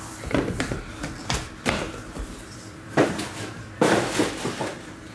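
Small cardboard trading-card boxes being handled and set down on a table: a series of light knocks and taps, with a longer scraping rustle about three and a half seconds in.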